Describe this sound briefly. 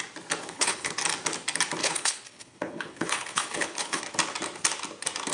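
Screwdriver backing out the mounting screws of a wall outlet from its metal box.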